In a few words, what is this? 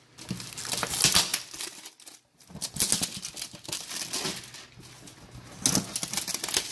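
plastic wrap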